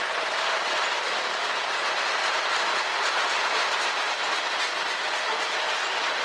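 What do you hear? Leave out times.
Covered hopper cars of a freight grain train rolling past: a steady rush of steel wheels on the rails, with repeated clicking as the wheels cross the rail joints.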